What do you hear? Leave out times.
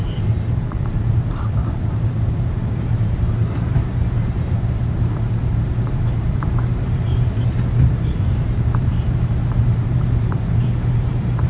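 Scania truck driving on the open road, heard from inside the cab: a steady low engine drone over road noise.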